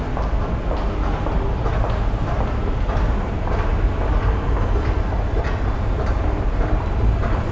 Praha, Mustek, subway
Mustek subway station, escalator ride from lowest to street level